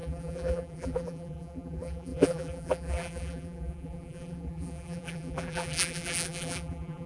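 Handling noise from a semi-rigid headset carrying case being turned over and opened by hand: light rustles and small clicks, with one sharp click about two seconds in and a brief flurry of rubbing around five and a half seconds in, over a steady low hum.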